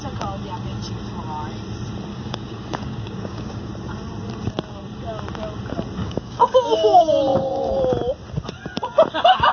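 Van engine idling with a low steady rumble, under faint voices and a few light clicks. About six and a half seconds in, a loud, drawn-out, wavering vocal sound rises over it for a second or two.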